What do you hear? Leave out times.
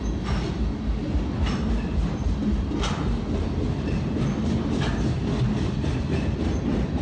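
Freight train of boxcars and refrigerated cars rolling past, its wheels clicking over the rail joints above a steady low rumble.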